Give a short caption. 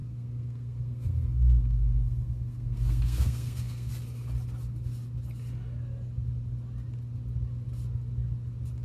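Steady low hum.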